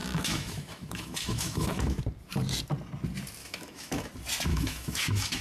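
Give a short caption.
Irregular plastic clicks, knocks and rustling as the interior door panel of an Audi A4 B6/B7 is handled and unhooked from its inner door-handle release cable.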